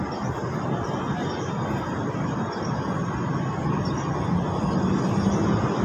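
Steady low rumble of city traffic, swelling slightly about four seconds in.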